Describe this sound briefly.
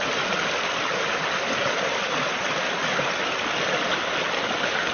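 Shallow woodland creek flowing: a steady, even rush of running water.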